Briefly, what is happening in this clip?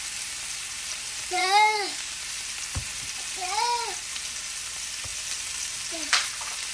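Meatballs sizzling steadily in a non-stick frying pan, searing in the fat rendering from the meat with no oil added. Several short high-pitched calls sound in the background.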